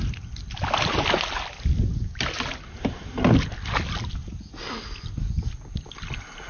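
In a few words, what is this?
fish splashing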